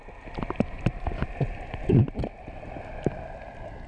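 Underwater sound picked up by an action camera during a freedive. Irregular sharp clicks and crackles run over a steady hum, and there is a short bubbling gurgle about two seconds in.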